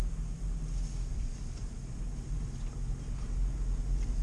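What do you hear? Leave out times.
UAZ 452 van's engine and drivetrain running at road speed, heard inside the cab as a steady low drone with scattered rattles and clicks.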